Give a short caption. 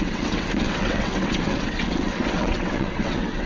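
Mountain bike riding along a rough trail: steady wind noise on the microphone over the rumble of the tyres, with scattered small knocks and rattles from the bike.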